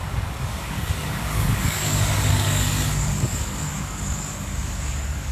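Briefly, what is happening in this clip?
Wind buffeting the microphone as a low rumble.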